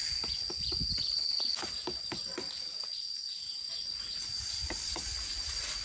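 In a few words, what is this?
insects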